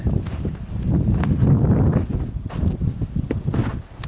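Footsteps of someone walking, over an uneven low rumble on the microphone, with scattered short clicks.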